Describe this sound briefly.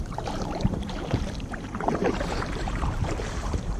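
Kayak paddle strokes through calm water, with irregular splashing and dripping from the blade.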